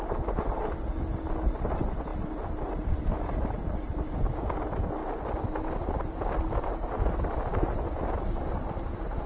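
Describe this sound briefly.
Wind buffeting the camera microphone as an electric mountain bike rides fast along a paved trail, with a faint steady whine from the bike that rises slightly in pitch at times.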